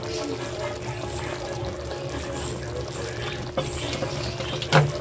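Pan of chicken menudo stew in tomato sauce simmering, a steady bubbling hiss, with a few sharp clicks in the second half, the loudest about four and a half seconds in.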